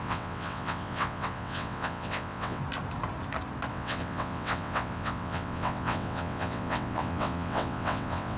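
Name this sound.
horse hooves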